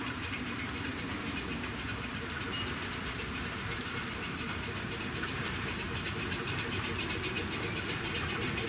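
Miniature steam railway train running on its track: a steady running sound with fine rapid ticking, getting slightly louder in the second half.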